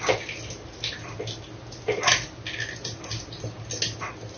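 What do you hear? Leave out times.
Cooked elderberries and their juice pouring from a saucepan into a cheesecloth-lined sieve: faint, scattered drips and soft wet splats.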